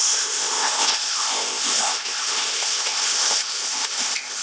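Chicken and potato pieces sizzling in hot oil in a kadai while a spatula stirs and turns them, a steady frying hiss with small scrapes and clatters of the spatula.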